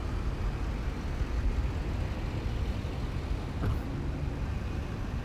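Outdoor parking-lot ambience: a steady low rumble, with a short knock about three and a half seconds in.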